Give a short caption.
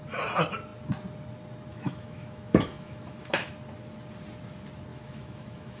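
A man grunting and straining in short, harsh throat bursts, like coughs, as he tries to lift weights.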